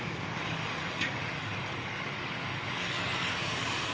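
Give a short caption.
Steady street-traffic noise, with a few short, sharp clinks of a steel ladle against a steel pot as curry is served.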